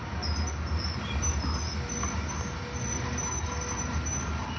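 Grain freight train rolling past on the rails, a steady low rumble of the cars' wheels.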